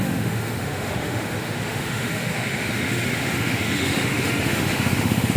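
Vehicle engine running close by on the street, a fast steady pulsing that grows louder near the end as it comes closer.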